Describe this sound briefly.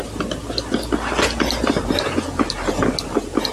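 Quick, irregular small clicks, crackles and rattles of hard plastic being handled, as the engine's plastic air-filter housing and its clips are worked back into place by hand.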